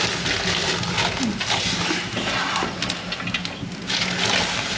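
Wood cooking fire in a mud hearth crackling and hissing under the pots, with many small irregular clicks and pops over a steady hiss.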